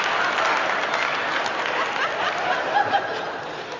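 Theatre audience laughing and applauding, dying down gradually.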